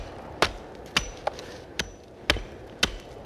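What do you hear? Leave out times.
A carpenter's axe chopping a short upright piece of wood on a chopping stump.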